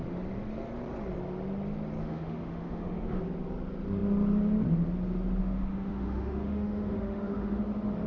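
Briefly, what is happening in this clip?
Vehicle engine running.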